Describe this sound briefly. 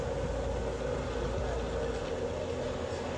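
A steady mechanical hum with a low rumble under it.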